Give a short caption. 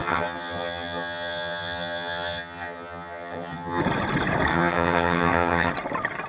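Scuba diver breathing through a regulator underwater.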